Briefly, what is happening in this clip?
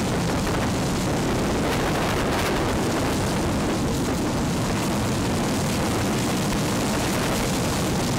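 Loud, steady rushing noise of a moving passenger train heard from beside the carriage, with wind buffeting the microphone.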